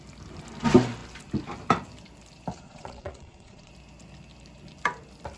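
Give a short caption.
Wooden spoon stirring a thick cheese sauce in a metal pot, with a few sharp knocks of the spoon against the pot.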